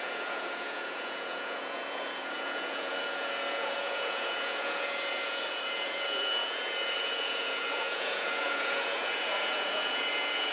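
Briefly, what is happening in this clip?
Motors and hydraulic pump of an RC scale model wheel loader (a Liebherr L576 model) running with a steady electric whine as it works its bucket.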